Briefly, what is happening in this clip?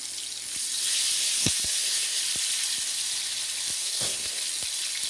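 Brinjal slices shallow-frying in oil in a cast-iron pan.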